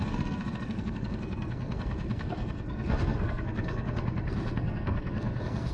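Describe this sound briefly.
A steady low engine drone with a continuous hum, swelling briefly a couple of times.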